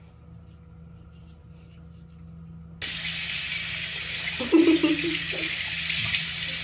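Water running from a faucet into a sink: a steady rush that starts abruptly about two and a half seconds in, after a near-quiet opening. A brief voice sound cuts in about four and a half seconds in.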